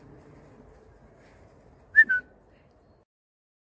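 A young wolf gives one short, high squeaky whine in two notes, the second slightly lower, about two seconds in. The sound cuts out about a second later.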